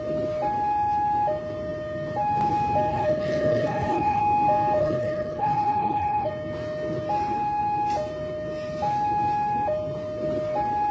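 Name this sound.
level crossing alarm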